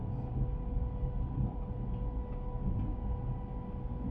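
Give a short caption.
Shanghai Metro Line 2 subway train running between stations, heard inside the passenger car: a steady rumble of wheels on rail with a constant high whine over it and a few faint clicks.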